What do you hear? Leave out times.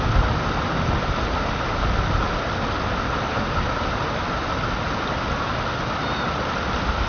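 Floodwater rushing down a street after a heavy storm: a steady, even rushing noise.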